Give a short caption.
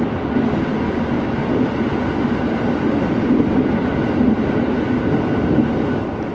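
JR Central 373 series electric train running at speed, heard from inside the car.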